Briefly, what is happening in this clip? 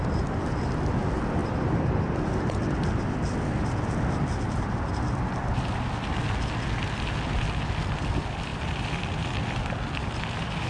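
Steady wind rush and rumble on the microphone of a moving electric bike, with its tyres rolling over rough, gritty pavement.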